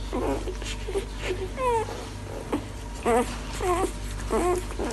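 Litter of newborn puppies squeaking and whimpering: many short, high, thin calls, some sliding down in pitch, coming thicker from about three seconds in.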